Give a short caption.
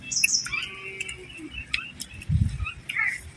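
Birds calling.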